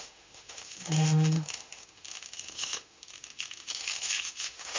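Crinkling and rustling of thin plastic packaging as makeup brushes in plastic sleeves are handled, in quick irregular crackles. A short hummed "mm" comes about a second in.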